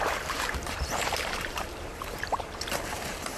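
Legs wading through shallow pond water and mud, sloshing steadily, with scattered small clicks and crackles.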